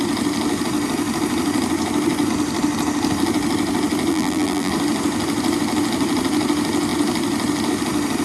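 A steady, even mechanical hum with no change in level.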